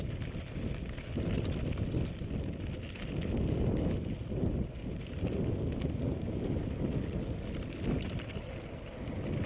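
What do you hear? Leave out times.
Mountain bike rolling fast down a rough gravel track: tyres crunching over loose stones and the frame rattling over bumps, mixed with wind rumble on the microphone.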